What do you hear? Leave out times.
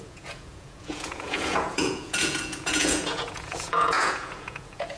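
Irregular clicks, knocks and rattles of hand work on a loudspeaker crossover board: the board and its capacitors being handled against the cabinet, and tools being picked up and used.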